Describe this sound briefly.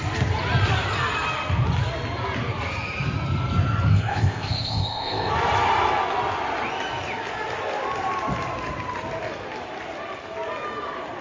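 Live game sound of high school basketball in a gym: a basketball dribbled on the hardwood floor, shoes squeaking, and crowd and player voices echoing in the hall.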